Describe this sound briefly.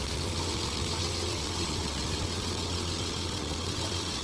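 Diesel dump truck engine running under load through loose soil.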